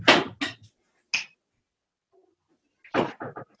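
A dog giving a few short, sharp barks in the first second and a half, heard over a video call.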